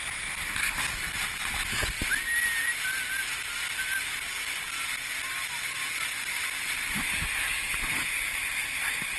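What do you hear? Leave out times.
River water sloshing and gurgling around a kayak.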